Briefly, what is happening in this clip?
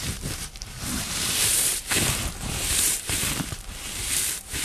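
Scouring sponge scraped and rubbed close to a Blue Yeti microphone, in dense scratchy strokes.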